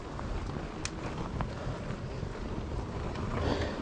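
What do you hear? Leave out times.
Footsteps on a stone path over a low outdoor rumble, with a few sharp, irregular clicks.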